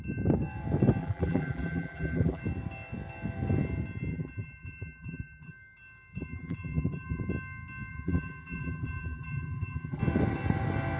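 Air horn of an approaching BNSF freight locomotive sounding for the crossing in long blasts, getting much louder from about ten seconds in. Wind rumbles on the microphone throughout.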